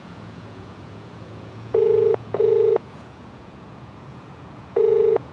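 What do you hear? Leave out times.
Telephone ringback tone from a mobile phone's loudspeaker.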